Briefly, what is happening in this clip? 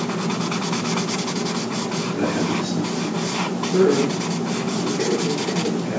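Paper blending stump rubbing over pencil shading on sketchbook paper: faint, repeated scratchy strokes as the graphite is smoothed and blended.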